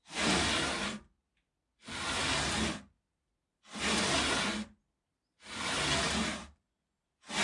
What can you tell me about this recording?
Sound effects > Objects / House appliances
Furniture - Drawers open & close
A wooden drawer that opens and closes. * No background noise. * No reverb nor echo. * Clean sound, close range. Recorded with Iphone or Thomann micro t.bone SC 420.
box, cabinet, close, closing, cupboard, diningroom, door, doors, drag, dragging, drawer, drawers, floor, furniture, gate, livingroom, moving, object, open, opening, pulled, push, pushing, slide, sliding, table, wardrobe, wood, wooden